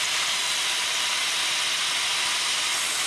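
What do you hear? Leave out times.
Hitachi electric angle grinder with a thin cut-off disc spinning up and cutting a small plastic tube: a steady high motor whine over loud hissing grinding noise.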